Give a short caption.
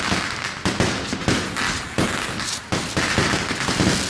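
Fireworks display going off: dense, continuous crackling and popping of bursting shells and crackling stars.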